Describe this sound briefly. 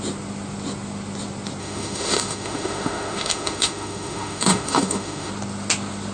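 Pens being handled on a desk: a scatter of light clicks and taps as they are set down and picked up.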